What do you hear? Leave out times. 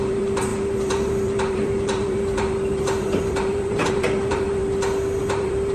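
Haton bread-line machinery running.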